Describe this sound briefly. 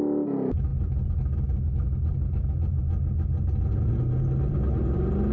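Loud 410-cubic-inch small-block Ford V8, a bored-and-stroked 351 Windsor, in a 1986 Fox-body Mustang GT at full throttle, climbing in pitch through the gears of its manual transmission. The pitch falls sharply at each upshift and climbs again.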